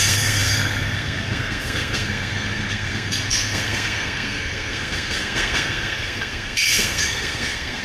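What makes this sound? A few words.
freight train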